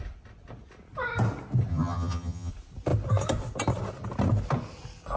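Serval meowing a few short calls while hungry for food, amid several sharp clicks and knocks as a cardboard box is pulled out of a steel bowl in a fridge.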